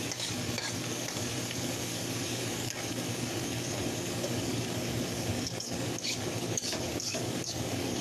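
Chicken breast chunks sizzling steadily in garlic butter in a nonstick skillet. About a dozen short clicks and scrapes of a fork and plate against the pan come as the chicken is pushed in and stirred, with a louder patch near the end.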